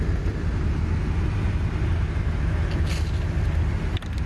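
Steady low rumble of a vehicle engine idling, heard from inside the cab, with a brief rustle about three seconds in.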